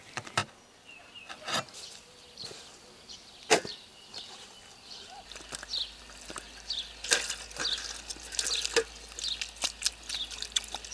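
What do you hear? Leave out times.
A few scattered knocks of a cleaver on a wooden cutting board.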